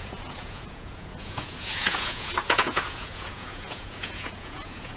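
Pages of a picture book being turned by hand: a paper rustle with a few crisp flicks about two to three seconds in, then faint room tone.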